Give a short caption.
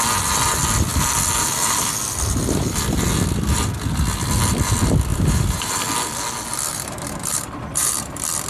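Heavy conventional big-game reel on a stand-up rod under load from a hooked bigeye tuna, ratcheting as line is cranked in and given.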